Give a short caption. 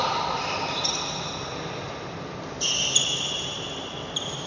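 Badminton rallies: irregular sharp cracks of rackets hitting the shuttlecock.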